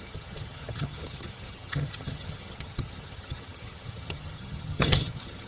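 Serrated knife blade sawing through a strip of double-sided mounting tape: small irregular clicks and scrapes, with a louder scuff about five seconds in.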